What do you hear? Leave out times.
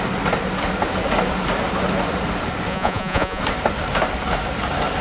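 Steam-hauled train of passenger coaches running past and away: a steady rumble of wheels with repeated clacks over rail joints and a hiss of steam.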